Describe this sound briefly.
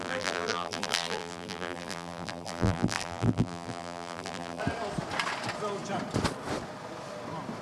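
Several people talking over one another, with sharp metallic knocks and clanks from folding metal crowd-control barriers being handled.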